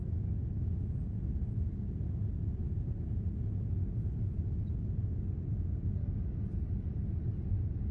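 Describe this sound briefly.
Steady low cabin rumble inside a Boeing 787-9 airliner on its descent: engine and airflow noise heard from a window seat, even in level with no changes.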